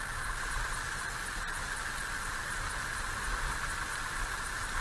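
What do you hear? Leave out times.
A car driving slowly on a gravel road, heard from inside: a steady low rumble from the engine and tyres under an even hiss of road noise.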